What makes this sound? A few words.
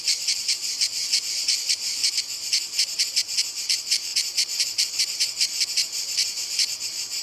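cicada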